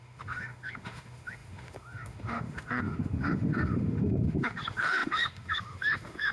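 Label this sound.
duck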